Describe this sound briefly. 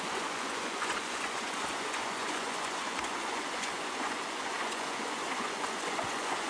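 Steady rushing of a shallow river flowing over a stony bed.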